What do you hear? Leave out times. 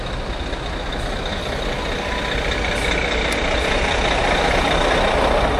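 Dense city traffic heard from a bicycle riding right beside buses.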